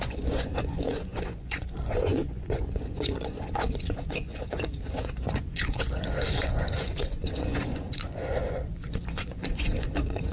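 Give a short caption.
Close-miked eating of bakso aci in spicy broth: wet chewing and smacking, mixed with a wooden spoon scraping and dipping in a white enamel bowl. The run of small clicks and mouth noises is unbroken, with a few louder moments.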